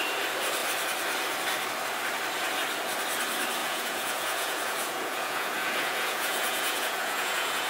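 Blue colouring pencil scratching faintly on paper as it shades in an area of a drawing.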